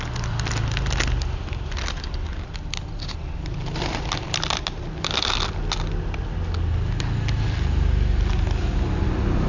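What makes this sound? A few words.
plastic pouch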